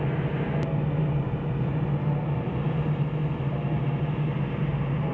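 Heavy construction machinery running: a steady low diesel-engine drone, most likely the vibratory road roller compacting the track. There is a brief click about half a second in.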